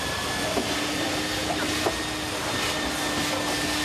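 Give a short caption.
Busy pit-garage ambience: a steady machine hum runs through nearly the whole stretch, with bursts of hissing, scattered knocks and clatter, and background voices.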